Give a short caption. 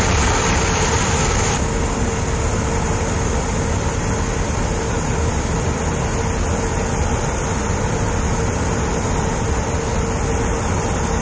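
Steady, loud drone of an aircraft's engines heard from on board.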